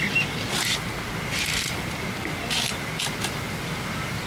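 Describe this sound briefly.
Young green jackfruit being cut against a boti blade.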